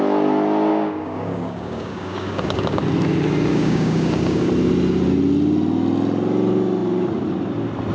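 Audi R8's engine through a Larini aftermarket exhaust, running at low speed and pulling away. The note rises and falls with the throttle, changing sharply at an edit about a second in.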